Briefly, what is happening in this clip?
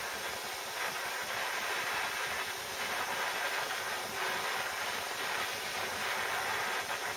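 Handheld butane blowtorch flame burning with a steady hiss as it heats a lead fishing weight.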